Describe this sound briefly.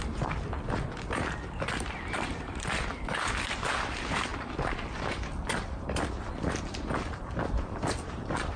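Footsteps on a cobblestone street at a steady walking pace, each step a short scuffing click on the stones.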